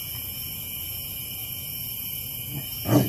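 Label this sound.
cicada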